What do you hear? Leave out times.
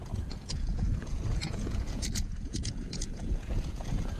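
Bicycle ridden fast over a rough gravel track: wind rumble on the microphone with the bike rattling and gravel ticking under the tyres.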